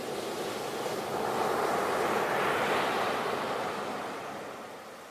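Ocean surf: the rush of a breaking wave swells to its loudest about halfway through, then fades away near the end.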